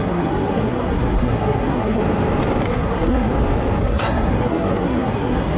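Heat pump outdoor unit running steadily: compressor and condenser fan hum. There is a short sharp click about four seconds in.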